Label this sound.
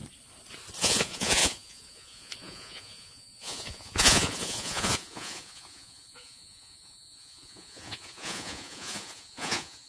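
rustling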